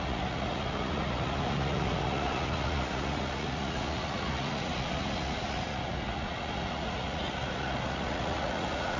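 Jet engines of an Airbus A330 running as it rolls along the runway: a steady, loud rush of noise over a low rumble. The high hiss eases slightly about five and a half seconds in.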